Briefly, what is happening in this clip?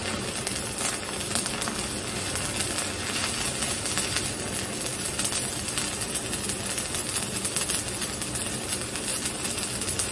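Stick (shielded metal arc) welding.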